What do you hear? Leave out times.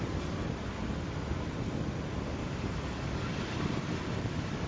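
Road traffic noise.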